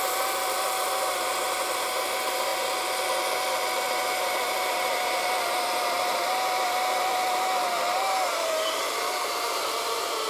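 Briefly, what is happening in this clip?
Atlas 40V brushless battery chainsaw cutting firewood rounds from a log. Its steady high motor whine sags and wavers in pitch as the chain works through the wood.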